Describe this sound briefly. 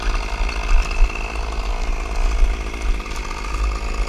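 Spruce branches and needles rustling and scraping against a climber's helmet and gear as he pulls himself up the trunk, with many small clicks and cracks of twigs.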